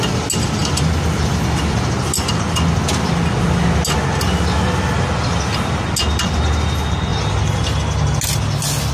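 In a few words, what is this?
wrench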